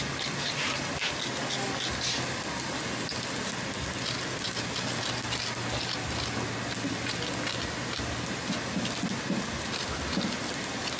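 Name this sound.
fire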